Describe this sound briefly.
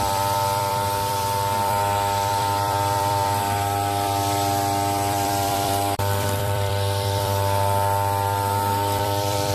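Backpack brush cutter's petrol engine running steadily at one even pitch while its head cuts grass.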